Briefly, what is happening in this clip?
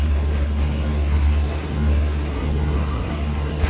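Busy street traffic with buses and cars moving through an intersection, making a steady low rumble.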